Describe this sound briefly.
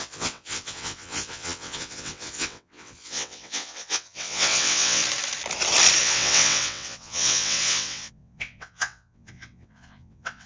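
Toy packaging being handled and opened: rustling and tearing in two loud spells, with scattered light clicks and taps of plastic pieces between them.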